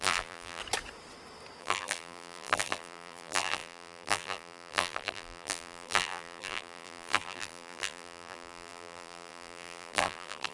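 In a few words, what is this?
chopping tool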